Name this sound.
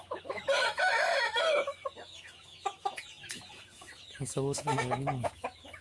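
rooster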